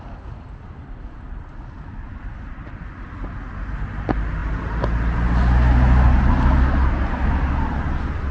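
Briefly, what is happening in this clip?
A car driving past on the road.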